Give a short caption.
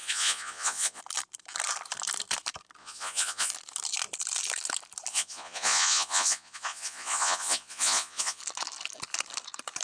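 Foil wrapper of a trading-card pack being torn open and crumpled in the hands.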